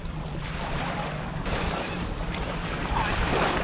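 Wind buffeting the microphone over water lapping around a small inflatable boat, with a steady low rumble and a louder rush of noise about three seconds in.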